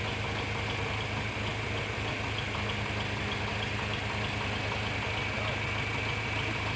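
Farm tractor engine idling steadily.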